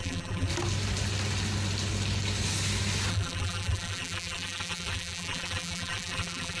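Eggplant and bitter gourd sizzling in a wok while a spatula stirs them, the sizzle growing louder about two and a half seconds in. Two sharp clinks near the start, from the sugar jar and its lid.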